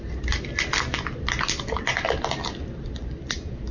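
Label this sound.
plastic tray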